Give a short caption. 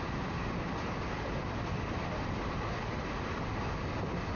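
Passenger train running at speed, heard from inside a coach by the window: a steady rumble of wheels on the rails.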